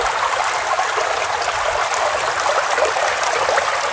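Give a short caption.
Shallow, muddy stream rushing over stones and gravel in a steady babble.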